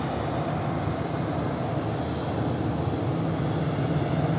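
Jet engines of a taxiing airliner, a steady low rumble, mixed with the even noise of cars passing on the expressway below. The low hum grows stronger in the second half.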